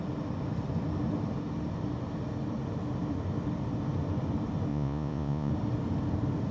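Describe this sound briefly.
Car interior noise while driving: a steady low hum of tyres and engine heard inside the cabin.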